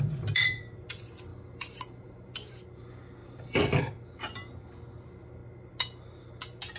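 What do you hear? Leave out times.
Dishes, glasses, cutlery and a pot clinking and knocking against each other and the stainless steel sink as they are moved around, with a few short spells of water running or splashing.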